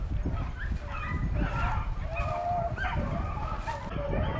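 Low rumbling wind buffeting the camera microphone as the hunter walks, with faint short yelps of beagles hunting in the distance.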